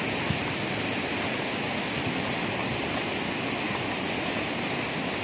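Steady rushing of loose rock and gravel sliding down a fresh landslide debris slope, an even noise that does not let up.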